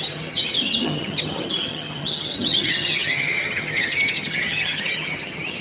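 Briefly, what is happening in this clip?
Black kite calling: shrill, quavering whinnying trills made of rapid high notes, in repeated bouts.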